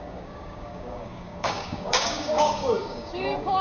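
Two quick swishes of a long weapon cut through the air about half a second apart, with voices starting just after.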